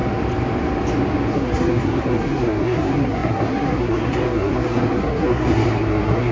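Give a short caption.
Hong Kong MTR M-Train electric multiple unit heard from inside the car as it pulls out of the station and gathers speed.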